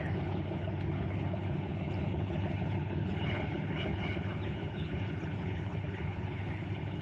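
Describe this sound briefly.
Diesel locomotive 8041 working hard under heavy exhaust as it pulls a train away from a station, heard at a distance as a steady low engine drone. Birds chirp repeatedly over it.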